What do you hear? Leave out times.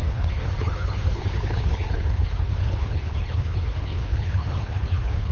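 Birds chirping and calling repeatedly in short whistles, over a steady low rumble from a distant diesel locomotive approaching.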